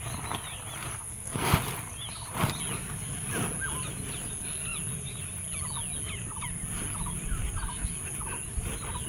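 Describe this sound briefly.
Chickens clucking in the background over a steady high-pitched hum, with the rustle and crackle of leafy vines being picked and a woven plastic sack being handled.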